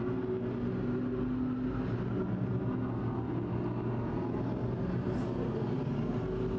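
Race cars' engines running at speed around an oval track, several engines overlapping in a steady, loud mix.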